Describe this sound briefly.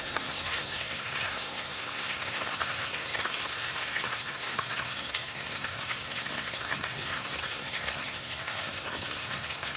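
Chicken chapli kebabs shallow-frying in hot oil in a pan: a steady sizzle with dense fine crackling.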